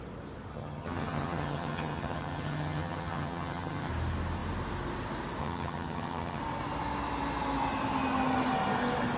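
Tram running on the street: a steady rumble of the car and its wheels on the rails that grows louder, with a faint whine of its drive coming in about two-thirds of the way through.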